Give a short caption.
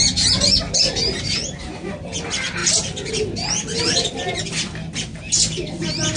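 Several caged brown-throated sunbirds calling with short, sharp chips and twitters, with wing flutters.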